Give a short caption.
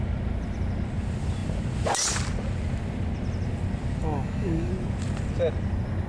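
Two golf tee shots, each a single sharp crack of clubhead on ball.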